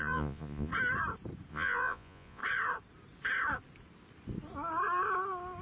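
A man imitating a cat's meow with his mouth: five short meows, about one a second, then one longer drawn-out meow near the end.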